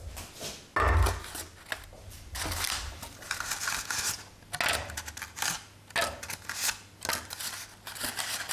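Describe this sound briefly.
Thick muffin batter being folded in a glass bowl.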